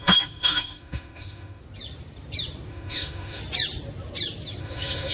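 A temple bell struck three times in quick succession in the first second, each strike ringing briefly. Then birds chirping over and over in short falling notes.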